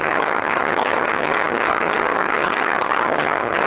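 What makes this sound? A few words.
applause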